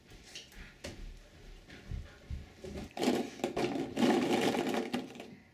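Hollow plastic prize capsules rattling and clattering against each other and a plastic storage tub as a wolfdog roots through them with its nose. The clatter comes in two bouts, the first about two and a half seconds in and the second near the end.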